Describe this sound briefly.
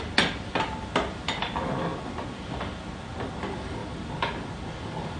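Folding steel shelf bracket with a wooden top being folded down against the wall.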